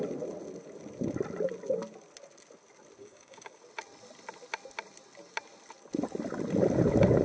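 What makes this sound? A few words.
bubbles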